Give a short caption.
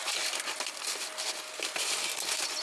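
Scattered clicks, crackles and scrapes of gloved hands handling a corrugated plastic drain pipe at a PVC tee fitting while connecting it.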